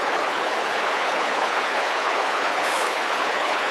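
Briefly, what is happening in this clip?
Little Qualicum River rushing over rocks in a steady, even rush of water.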